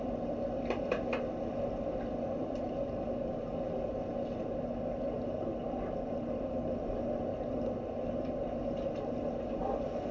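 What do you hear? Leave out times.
Steady underwater noise of a swimming pool picked up by a submerged camera: an even hum and hiss, with a few sharp clicks during underwater rugby play.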